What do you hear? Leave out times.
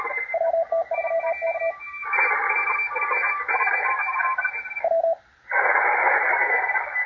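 Malachite DSP SDR receiver playing a 40-metre CW pileup: many overlapping Morse code tones at different pitches keyed on and off at once over band hiss. The signals are too crowded for the receiver's CW decoder to read.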